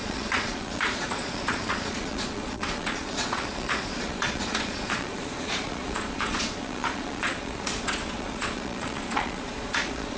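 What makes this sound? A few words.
keyboard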